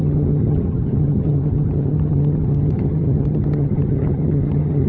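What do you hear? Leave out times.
Jet airliner cabin noise in cruise flight, heard at a window seat: a steady, loud low rush of engine and airflow with a faint steady hum under it.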